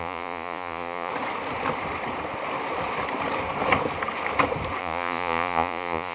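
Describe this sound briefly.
Whitewater rapids rushing steadily around a canoe as it is paddled, with a few short, sharp splashes from the paddle strokes.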